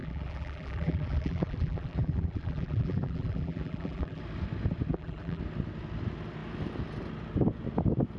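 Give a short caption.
Vintage tractor engine running steadily as the tractor is driven across a field.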